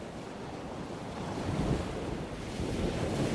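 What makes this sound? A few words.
ocean waves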